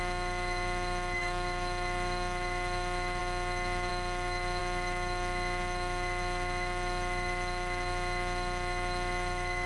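Steady cockpit drone of a piston aircraft climbing at climb power (31 inches manifold pressure), heard through the intercom feed as an unchanging hum of many fixed tones.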